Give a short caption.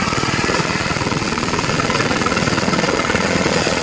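Firefighting helicopter hovering low over the river while it fills its water bucket, its rotor chopping in a fast, steady beat over the engine's running. The sound is loud and steady throughout.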